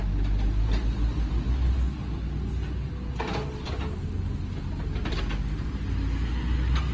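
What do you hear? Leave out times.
Heavy diesel engines running with a steady low rumble that swells and eases, with a few short knocks scattered through it.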